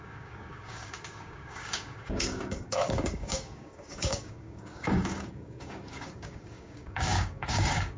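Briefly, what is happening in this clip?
Burdock root being cut into thin strips on a handheld julienne slicer.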